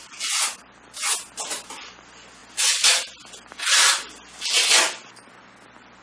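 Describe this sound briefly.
Hammock fabric swishing and rustling in several short bursts as it is pulled out of its backpack and shaken open.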